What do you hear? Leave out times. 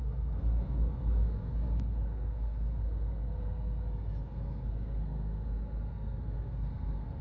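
Interior running sound of a diesel regional train in motion.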